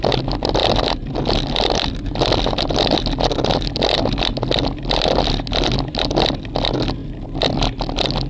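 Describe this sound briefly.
Road-bike riding noise picked up by a camera mounted beside the wheel.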